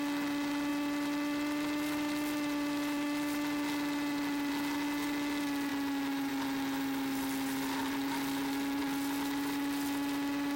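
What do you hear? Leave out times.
Electric motor and propeller of a Mini Skywalker RC plane whining at a steady pitch, heard from on board.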